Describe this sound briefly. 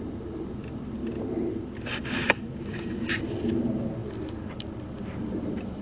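Insects making one steady, high-pitched drone over a low background rumble, with a few brief clicks.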